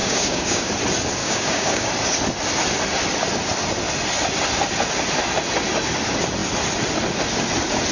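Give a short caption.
Freight train's gondolas and covered hopper cars rolling past at close range: a loud, steady rumble of steel wheels on the rails.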